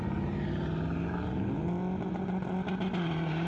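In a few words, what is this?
race car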